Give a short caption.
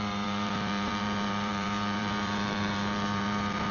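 Tuned drag-racing Vespa scooter engine run flat out.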